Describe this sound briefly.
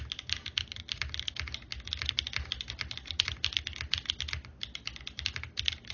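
Fast, continuous typing on an EE-AT mechanical keyboard fitted with Alexotos Edition Obscura switches and GMK Oblivion Git keycaps: a dense stream of keystroke clacks.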